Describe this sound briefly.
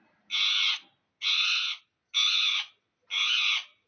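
Indian ringneck parakeet screeching.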